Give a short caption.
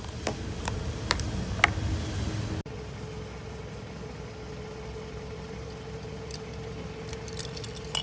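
Car tyre rolling over and crushing hard plastic.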